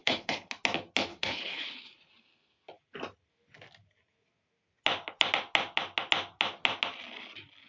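Small plastic toy plate tapped quickly, a run of sharp plastic clicks about six a second lasting about two seconds. A few single taps follow, then a second run of the same clicks about halfway through.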